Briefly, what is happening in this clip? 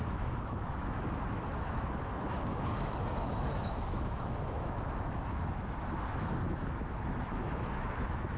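Steady rush of wind over a bike-mounted action camera's microphone while cycling, mixed with continuous road traffic noise.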